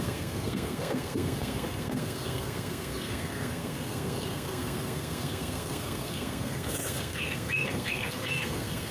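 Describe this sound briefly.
Birds chirping in the background.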